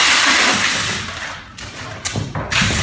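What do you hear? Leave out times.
Packing tape being pulled off its roll in noisy strips.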